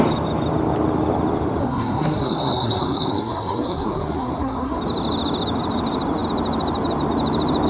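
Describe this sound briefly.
Steady distant traffic noise from the road and Astram Line bridges across the river, with a high thin trilling that comes and goes.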